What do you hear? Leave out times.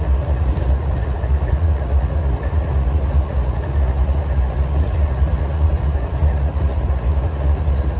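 Freight train rolling past, a steady low rumble that holds even throughout.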